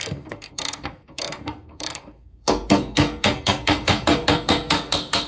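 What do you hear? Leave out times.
Socket ratchet wrench clicking in short runs as bolts are undone.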